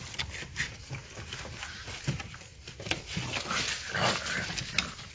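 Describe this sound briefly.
Shar-pei puppies playing and wrestling: paws scrabbling and claws clicking on plywood and asphalt, with small puppy vocal sounds.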